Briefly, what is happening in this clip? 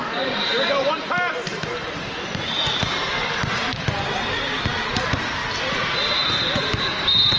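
Din of a volleyball tournament hall: many voices overlap while volleyballs are hit and bounce on the courts. Short high whistle blasts from referees sound several times.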